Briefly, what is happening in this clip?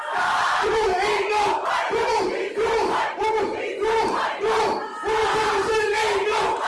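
A crowd shouting and chanting together, loud and continuous in short repeated shouts, led by a man shouting into a microphone.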